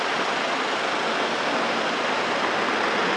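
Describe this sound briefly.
Steady, even noise of heavy diesel vehicles and traffic, including a dump truck pulling away, with no clear engine note standing out.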